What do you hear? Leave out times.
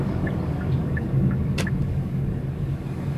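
Car driving along a road, heard from inside the cabin: a steady low rumble of engine and tyre noise.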